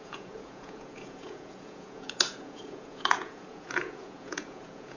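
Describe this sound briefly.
Sharp crunches of a piece of clay pot being bitten and chewed close to a microphone.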